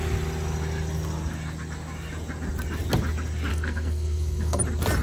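A resin shed door being handled and pushed shut: one knock about two and a half seconds in, then a quick run of clicks and knocks near the end, over a steady low hum.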